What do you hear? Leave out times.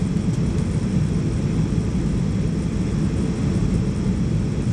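Steady low rumble of a Boeing 737-800's CFM56 jet engines and rushing airflow, heard inside the passenger cabin while the plane descends on approach.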